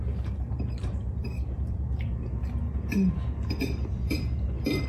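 Metal forks clinking on ceramic dinner plates: a few light clinks in the second half, the loudest near the end, over a steady low hum.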